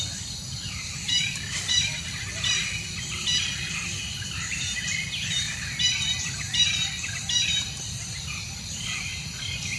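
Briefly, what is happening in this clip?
Outdoor ambience of birds chirping: many short, quick chirps scattered throughout, over a steady low rumble and faint steady high tones.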